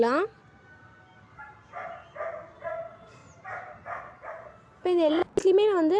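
A dog barking in the background: a run of about six short yaps over some three seconds, quieter than the nearby voice.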